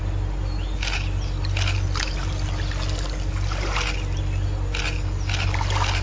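Shallow river water splashing and sloshing in short bursts as a large crocodile moves under a dangled piece of meat, with a cluster of splashes near the end as it surges up out of the water at it. A steady low rumble runs underneath.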